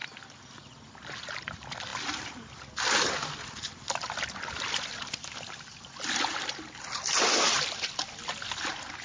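Muddy water being bailed from a shallow pool with a plastic bucket: the bucket scoops, and the water is flung out in three splashing bursts, the loudest about two-thirds of the way in, with low sloshing between.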